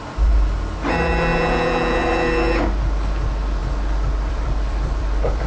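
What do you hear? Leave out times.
Stepper motors of a homemade Arduino-controlled CNC router during an auto-level probe scan.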